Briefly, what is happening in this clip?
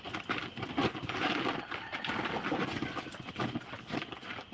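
Pomeranian puppies play-fighting on paper cement sacks.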